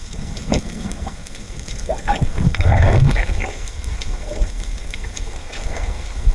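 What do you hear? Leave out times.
Muffled underwater sound picked up by a camera in a waterproof housing: a low rumble of moving water with scattered clicks and knocks.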